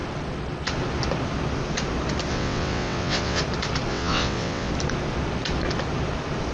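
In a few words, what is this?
stylus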